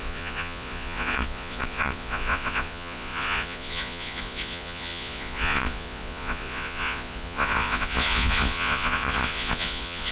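Water sloshing and splashing, with sharp knocks here and there, as a hooked Lahontan cutthroat trout is played close in the shallows; the fish thrashes at the surface near the end, with the loudest splash about eight seconds in.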